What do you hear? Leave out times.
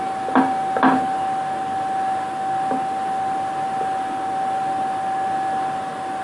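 A few light knocks and taps on a glass cake bowl as chocolate pieces are pushed into the batter.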